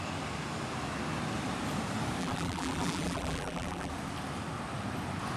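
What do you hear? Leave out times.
Road traffic noise.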